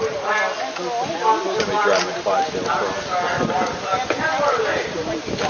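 Indistinct voices of people talking, with a single sharp click about four seconds in.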